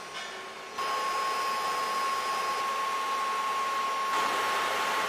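Steady factory machinery noise: an even rushing hiss like a blower, with a steady high hum running through it, growing louder about half a second in.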